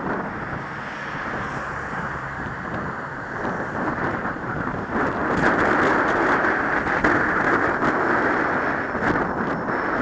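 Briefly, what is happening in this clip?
Wind rushing over a cyclist's helmet-mounted camera microphone while riding, with motor traffic passing along the road.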